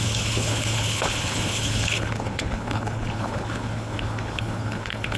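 A steady low hum with a faint background hiss and a few short, faint ticks scattered through it.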